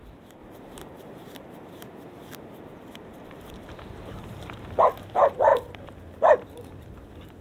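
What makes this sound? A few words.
dog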